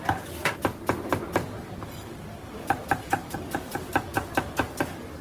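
Cleaver chopping on a thick round wooden chopping block: a few separate chops, then a quick, even run of about a dozen chops at roughly five a second, and one last chop near the end.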